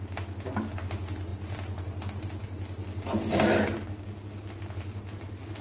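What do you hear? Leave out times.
Steel spatula scraping and tapping against a black pan while fried rice is stirred and mixed: a run of quick small clicks and scrapes.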